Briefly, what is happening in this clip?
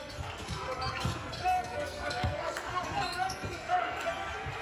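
Basketball bouncing on a hardwood gym floor with the running thumps of play, amid voices of players and spectators echoing in a large hall.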